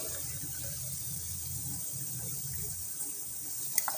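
Hot oil sizzling steadily around rice-batter fritters (choul bara) as they deep-fry in a pan. A couple of sharp clicks come near the end.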